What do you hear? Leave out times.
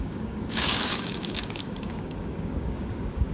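Thin plastic bag wrapped around a takeaway drink cup crinkling as it is picked up and handled.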